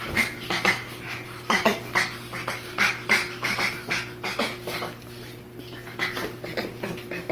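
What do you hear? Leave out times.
A capuchin and a spider monkey wrestling in play.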